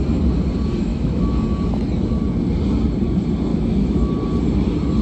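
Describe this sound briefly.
Steady jet aircraft noise, a continuous low rumble and rush.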